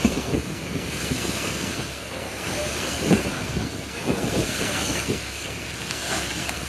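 Wind buffeting the microphone over the rush of sea water, in uneven gusts with low thumps, the strongest a little past halfway.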